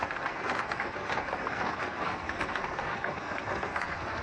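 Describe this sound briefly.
Hail and heavy rain pelting down: a dense, steady hiss with many sharp clicks of hailstones striking hard surfaces.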